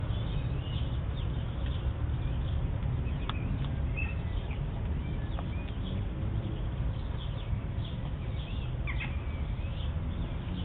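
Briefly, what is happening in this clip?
Domestic hens clucking quietly now and then as they feed, with a few short sharp taps, over a steady low rumble.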